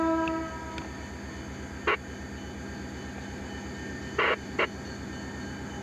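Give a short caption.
Freight diesel locomotive passing a grade crossing.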